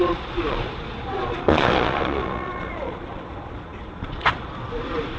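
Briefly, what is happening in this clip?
Consumer fireworks going off.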